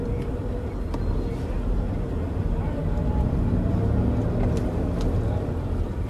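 Steady low rumble of a car driving slowly in stop-and-go town traffic, heard from inside the cabin, with faint, indistinct voices from the street.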